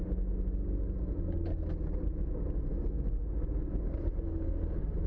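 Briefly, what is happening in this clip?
Off-road 4x4's engine running steadily under load as it drives along a rough dirt track, its pitch rising and falling a little, with occasional knocks from bumps, heard from the bonnet.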